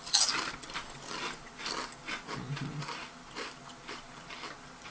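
Two people biting into and chewing kettle-cooked potato chips: crisp crunches, many in the first three seconds, fewer after.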